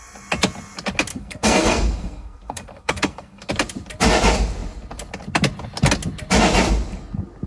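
Start attempt on a Peugeot 5008 that will not crank properly: sharp relay clicks and three short whirring bursts as the starter engages briefly and cuts out instead of turning the engine over.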